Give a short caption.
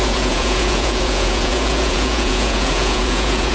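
Dog food production line machinery running: a loud, steady industrial drone of motors and drives with a constant hum.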